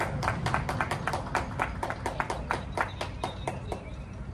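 Hands clapping in a quick, even rhythm of about five claps a second, growing softer and stopping about three and a half seconds in.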